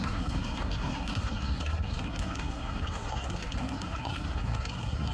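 River water trickling and running steadily.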